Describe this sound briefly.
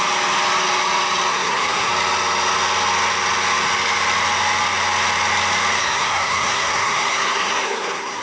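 Farrata pedestal fan's motor running very loud.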